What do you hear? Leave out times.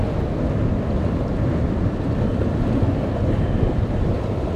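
Strong wind buffeting the microphone over the rush of rough, choppy sea, with boats' outboard motors and spray running underneath. A steady, loud noise with no breaks.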